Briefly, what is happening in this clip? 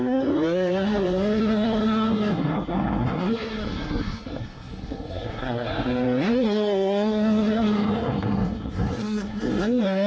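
Small motocross bike engines revving hard. The pitch climbs in repeated sweeps as the bikes accelerate through the gears and wavers as the throttle is worked, with more than one bike heard at once at times.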